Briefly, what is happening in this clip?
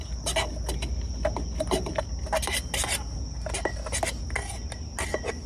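Outdoor ambience with a steady high insect drone.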